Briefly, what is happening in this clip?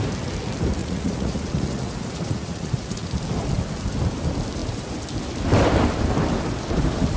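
Steady rain with thunder.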